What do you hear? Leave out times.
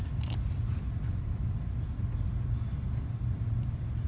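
A few scattered light clicks and taps as a stone dental cast is picked up and a brush is worked over it with separator, over a steady low hum.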